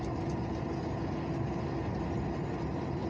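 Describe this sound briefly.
A vehicle driving at speed.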